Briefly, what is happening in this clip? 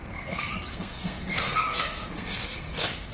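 Tibetan mastiffs barking: a few single barks.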